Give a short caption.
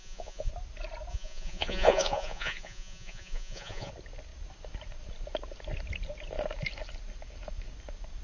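Muffled underwater sloshing and gurgling of water moving around a camera held just below the surface, with scattered small clicks.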